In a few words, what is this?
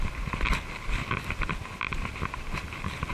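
footsteps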